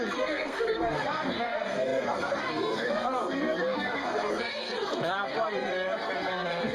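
Several people talking and exclaiming over one another at once, a steady excited chatter of overlapping voices.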